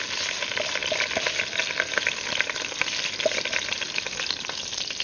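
Soaked, washed rice sizzling as it is tipped into hot oil and ghee in a stainless steel pot, a steady hiss dotted with many small crackles.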